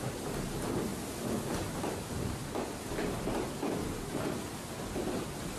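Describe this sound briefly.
Inside a water mill.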